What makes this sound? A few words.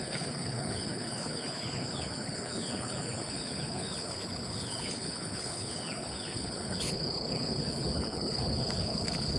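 insects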